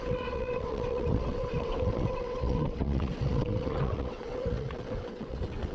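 Mountain bike riding a rough downhill trail, with wind rushing over the microphone and the tyres rumbling over the ground. A steady high whine from the bike runs through the first half and then fades out.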